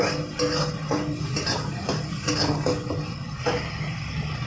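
Spatula scraping and knocking against a metal kadai while stirring thick masala paste, about two strokes a second. The strokes die away a little past three-quarters of the way through.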